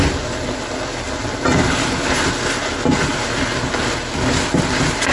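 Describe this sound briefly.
Halved button mushrooms sizzling steadily in kalbi marinade and their own released liquid in a skillet.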